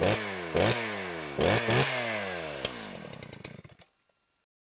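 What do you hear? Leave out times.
Small gasoline engine revving in a series of sharp throttle blips, about six in all, the pitch jumping up on each and sliding back down as it falls off.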